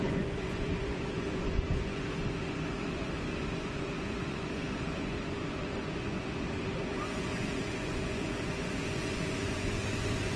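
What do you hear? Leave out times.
Four-side moulder woodworking machine running with a steady hum.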